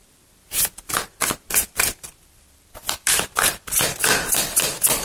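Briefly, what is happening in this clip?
A deck of tarot cards being shuffled by hand in crisp, slapping strokes.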